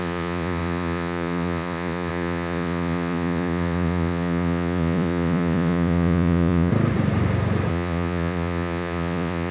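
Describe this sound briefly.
Steady rushing of river water pouring through the Kotri Barrage gates.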